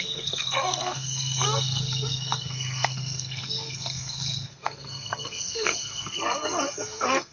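A Dalmatian mother licking and nosing her newborn puppies, with wet licking and snuffling clicks and the puppies' short high squeaks. A steady low hum lies under it and stops about four and a half seconds in.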